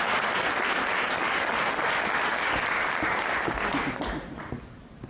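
Audience applauding: dense clapping that tails off and dies away about four to five seconds in.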